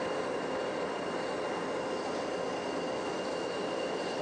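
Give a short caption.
Class 20 diesel locomotive D8188's English Electric eight-cylinder turbocharged engine running steadily, with a constant high turbocharger whistle over the engine noise.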